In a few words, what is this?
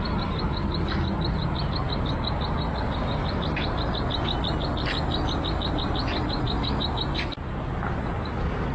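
bird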